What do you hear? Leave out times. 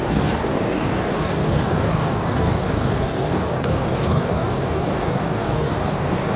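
Steady outdoor background noise, a low rumble with hiss, with faint small clicks scattered through it.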